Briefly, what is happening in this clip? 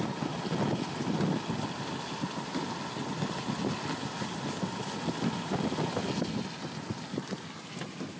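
Wind and rain noise on the microphone with irregular knocks, over a car engine running.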